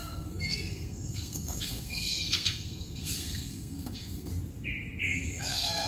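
White-rumped shama (murai batu) singing a varied string of short whistled and trilled phrases, high and clear, with a lower warbled phrase near the end.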